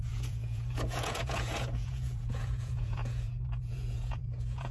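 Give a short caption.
Someone chewing a crisp strip of bacon.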